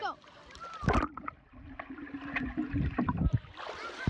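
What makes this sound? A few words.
water splash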